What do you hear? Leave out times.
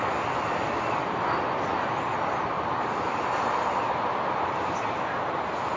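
Distant roar of a British Airways Boeing 747-400's four Rolls-Royce RB211 engines at taxi power, a steady rushing noise without clear tones.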